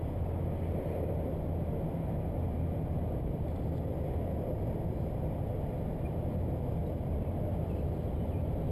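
Car engine idling steadily, heard through a camera mounted on the hood: a constant low hum with no change in pitch.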